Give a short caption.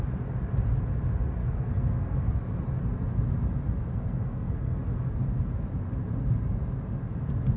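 Car cabin road noise while driving.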